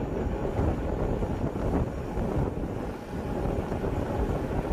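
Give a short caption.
Wind buffeting the microphone of a camera on a moving vehicle, mixed with road noise: a steady, dense rush.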